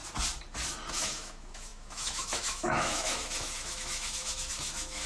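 Hand rubbing over a freshly shaved scalp: a run of short, quick scratchy rubbing strokes.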